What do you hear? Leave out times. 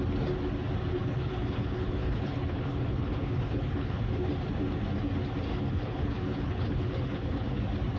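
Amtrak Texas Eagle passenger train rolling along the track, heard from on board: a steady rumble of wheels on rail with a steady hum under it, no rhythmic rail-joint clicks.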